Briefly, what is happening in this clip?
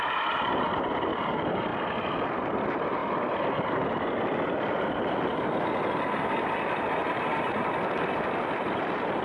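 Radio-controlled scale biplane's engine and propeller running steadily as it taxis out.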